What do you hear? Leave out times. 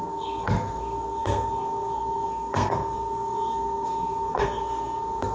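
Round silicone push-pop fidget toy (poppet) having its bubbles pressed one by one from its quiet side: about a dozen short pops at uneven intervals.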